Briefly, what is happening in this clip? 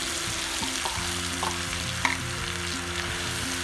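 Blended onion paste hitting hot sesame oil in a nonstick pan, setting off loud, continuous sizzling as it fries, while a spoon stirs it through the oil.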